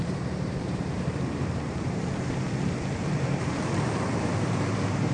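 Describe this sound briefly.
Steady low machinery drone under a broad rushing noise.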